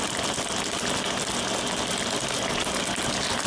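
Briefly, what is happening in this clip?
Thick marinara sauce simmering in a stainless skillet, a steady bubbling with many small pops and spatters.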